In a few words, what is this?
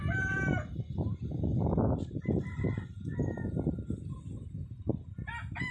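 rooster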